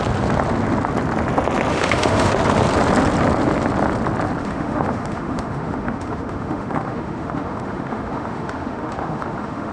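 Tyres of an electric Tesla Model Y crunching and crackling over a snow-dusted gravel road as the car pulls past and drives away. The sound is loudest two or two and a half seconds in, then fades slowly.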